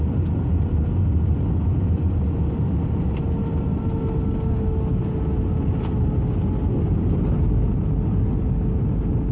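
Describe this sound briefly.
Cabin noise of an Airbus A320 on its landing roll, spoilers raised: a loud, steady rumble from the engines, wheels and airflow, with a whine that slowly falls in pitch as the aircraft slows.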